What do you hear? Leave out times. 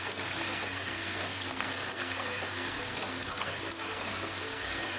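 Machinery on an oil filter production line running, a steady mechanical noise with a fast, regular repeating clatter underneath. The low hum changes abruptly several times as one machine gives way to another.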